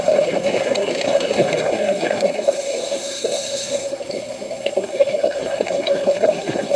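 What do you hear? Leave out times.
Scuba regulator breathing recorded underwater through a camera housing.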